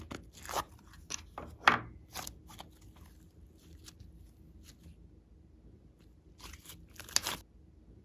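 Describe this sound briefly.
Glossy slime being pulled from its plastic tray and squeezed by hand, giving irregular sharp sticky pops and crackles in two bursts, with a quieter pause between them.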